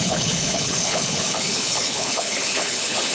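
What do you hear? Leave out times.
A 15-inch-gauge Romney, Hythe and Dymchurch Railway steam locomotive passes over a level crossing with its train, hissing steam.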